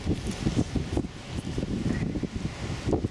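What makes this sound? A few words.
wind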